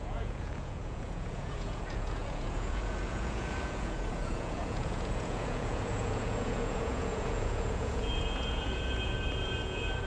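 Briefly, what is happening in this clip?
Busy city street traffic noise heard from a moving camera, with a steady low rumble of wind on the microphone.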